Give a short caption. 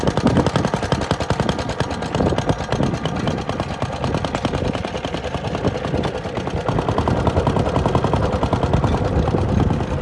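Vintage stationary engine running, its firing a rapid, steady beat.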